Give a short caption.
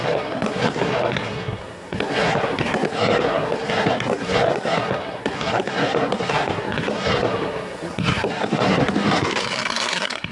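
Aerial fireworks display going off in a rapid, near-continuous barrage of launches, bangs and crackles.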